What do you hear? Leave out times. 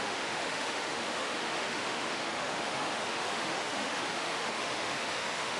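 Water pouring steadily over a fountain wall's ledge and splashing into the canal: a dense, even rush.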